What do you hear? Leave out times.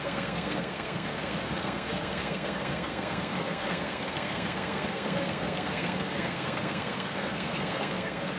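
Oblique-disc soil separator for chicory roots running steadily on its hopper: a continuous machine drone with a dense patter of roots and soil passing through.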